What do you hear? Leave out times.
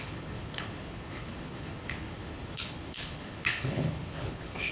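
About half a dozen faint, scattered clicks of fingers with long nails pressing and tapping a laptop touchpad.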